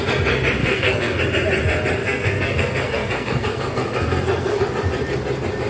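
Large-scale model trains running on an outdoor track: a steady whir and rumble of motors and wheels rolling over the rails.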